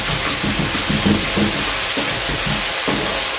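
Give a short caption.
Food sizzling steadily in a hot frying pan.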